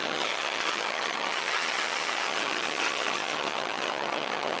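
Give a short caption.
A Boeing 787-9's GEnx jet engines on final approach passing low overhead: a loud, steady rushing roar.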